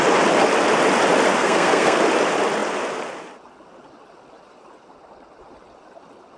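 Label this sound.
river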